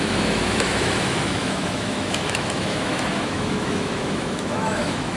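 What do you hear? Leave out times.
Motor vehicle engine running.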